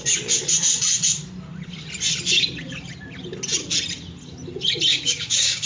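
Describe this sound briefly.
Domestic pigeons in a loft cooing, with several spells of rapid high chirping and wing fluttering. A steady low hum runs underneath.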